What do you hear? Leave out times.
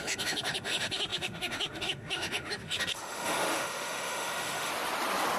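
A cockatiel gives three short, loud calls.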